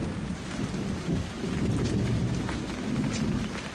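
Light rain falling, with a low, steady rumble underneath and scattered sharp taps.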